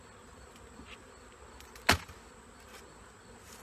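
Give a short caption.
Honeybees buzzing steadily around an opened hive, with several sharp knocks and clunks of hive covers being lifted off and handled.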